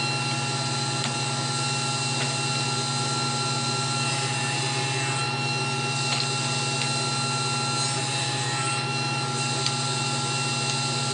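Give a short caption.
Table saw motor running steadily, with about five short crosscuts through small wooden pieces. Each cut brings a brief rasping hiss and a slight sag in the motor's pitch. Light knocks of wood on the saw table come between the cuts.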